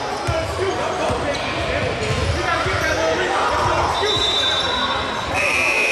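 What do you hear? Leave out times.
Many voices talking and calling at once across a large, echoing gym, with a basketball bouncing on the hardwood court.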